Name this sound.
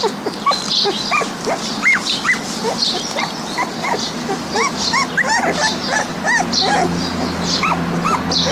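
puppy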